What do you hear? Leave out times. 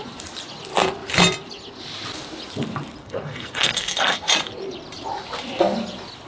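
Scattered soft knocks and rustles of crusty toasted bread rolls being set down and stacked on a ceramic plate, a few short clusters of sound over a quiet background.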